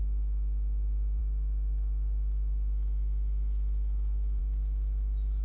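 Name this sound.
electrical hum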